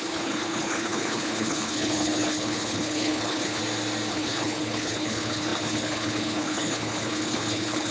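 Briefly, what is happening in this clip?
Ryobi RYAC130 13-inch 11-amp corded electric lawn mower running at full speed, its blade spinning freely and not cutting: a steady hum with a high whine, sounding much like a vacuum cleaner.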